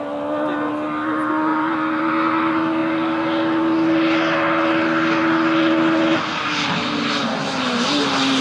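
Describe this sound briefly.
Rally car engines driven hard on a stage, revving up and down through the gears with the pitch climbing and dropping at each shift and lift. The first is a Renault Clio rally car.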